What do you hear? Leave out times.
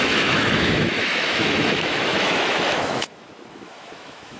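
Ocean surf breaking and washing up on a sandy beach, with wind buffeting the microphone.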